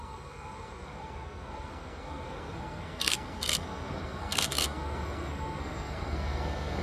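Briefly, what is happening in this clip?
Greater Anglia Class 755 bi-mode multiple unit approaching and passing.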